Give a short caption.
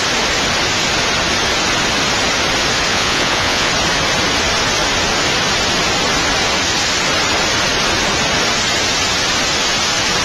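Loud, steady static hiss like white noise, even in level throughout, that cuts in and out abruptly.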